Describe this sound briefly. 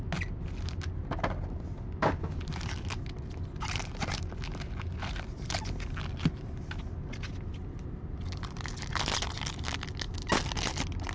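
Foil wrappers of 2020 Panini Chronicles football card packs being torn open and the cards shuffled through by hand: a run of crackling and crinkling clicks, with three longer, louder spells of wrapper tearing and crinkling spread through.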